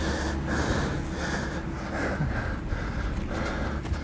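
A man breathing in short, quick puffs, about two a second, as he spins round and round a football.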